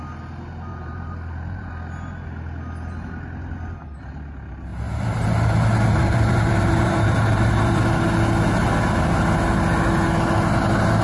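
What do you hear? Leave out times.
Diesel engines of heavy snow-removal machines running.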